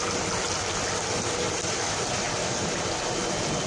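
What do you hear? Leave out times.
Water trickling from a bowl into a pan of simmering fish curry, over the curry's steady sizzle and bubbling.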